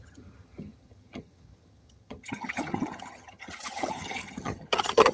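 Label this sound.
fish splashing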